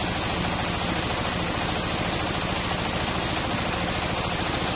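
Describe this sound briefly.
Engine-driven circular sawmill running: the stationary engine keeps up a fast, steady knocking while the circular saw blade rips sengon (albasia) timber into planks.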